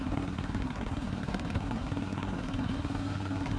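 Harley-Davidson Softail CVO Fat Boy's air-cooled V-twin engine running steadily at cruising speed, heard from the rider's seat.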